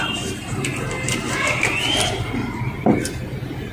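A bird chirping faintly in the background, with short rising calls, and a single sharp knock about three seconds in.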